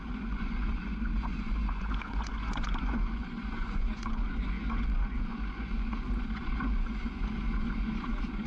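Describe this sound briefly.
A vehicle's engine running steadily while travelling over a rough dirt track, with wind buffeting the microphone and scattered knocks and rattles from the bumps.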